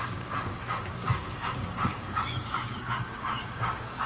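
OO gauge model GWR steam locomotive running with its steam sound: an even beat of about three chuffs a second over a low steady hum.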